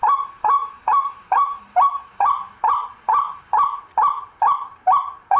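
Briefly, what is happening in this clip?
Recorded bird call played from a cassette on a car cassette deck.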